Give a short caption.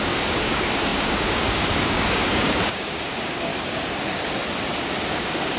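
Water pouring over a low dam spillway.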